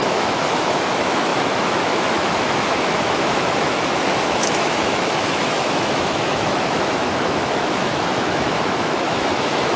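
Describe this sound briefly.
Ocean surf breaking and washing over a rocky shore: a steady rushing of waves.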